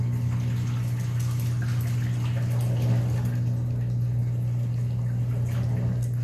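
A Shih Tzu eating dry kibble, faint scattered crunches as it picks pieces off a tile floor, over a loud steady low hum.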